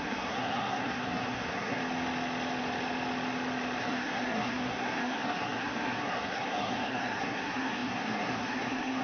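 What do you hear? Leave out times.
50 hp outboard motor running at a steady speed with one even, unchanging drone, over the rush of the churning wake.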